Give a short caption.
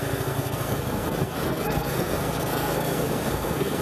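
Motorcycle engine running while riding, its pitch rising and falling with the throttle.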